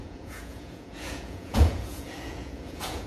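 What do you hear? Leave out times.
Repeated burpees on a matted gym floor.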